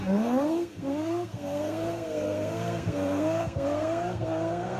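BMW E36 rally car's engine at full throttle as it pulls away. The revs climb and drop sharply at upshifts about a second in and again at about a second and a half, then hold high with brief dips as it drives off.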